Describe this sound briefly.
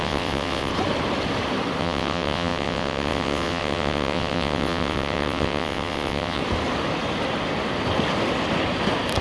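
Whitewater rapids rushing steadily through a river wave, with wind on the microphone.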